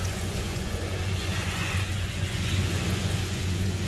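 Water spraying from a garden hose onto potted plants, a steady hiss over a low rumble, starting suddenly at the beginning.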